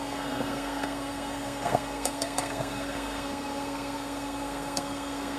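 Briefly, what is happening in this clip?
Steady electrical hum, with several short sharp clicks of a one-button Apple mouse.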